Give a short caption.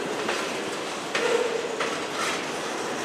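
Freight train cars (open-top hoppers and gondolas) rolling past, their wheels clicking over rail joints, with a couple of brief wheel squeals.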